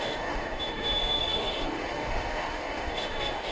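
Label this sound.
riding lawnmower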